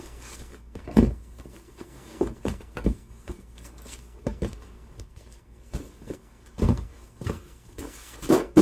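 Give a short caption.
Sealed trading-card hobby boxes being lifted out of a cardboard shipping case and set down on a table: a dozen or so irregular, sharp knocks of cardboard on the tabletop, with rustling of cardboard in between.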